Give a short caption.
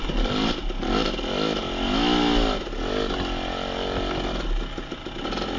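KTM XC-W 300 TPI two-stroke dirt-bike engine revving up and down over and over on a steep trail climb, with clatter and scraping.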